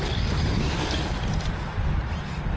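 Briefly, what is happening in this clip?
Small electric RC truck's motor whining as it drives.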